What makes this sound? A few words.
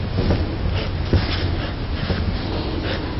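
marker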